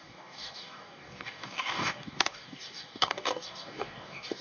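Plastic food-container lid being set on and its clip latches snapped shut: several sharp plastic clicks from about two seconds in, after some soft handling.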